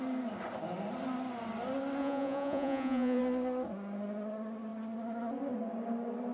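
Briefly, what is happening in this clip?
Ford Fiesta RS WRC rally car's turbocharged four-cylinder engine at high revs, passing on a gravel stage. The note dips briefly.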